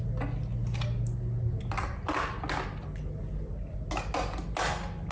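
Light, scattered clicks and taps, about eight of them, from batteries and the plastic parts of a battery-powered cat toy being handled, over a steady low hum.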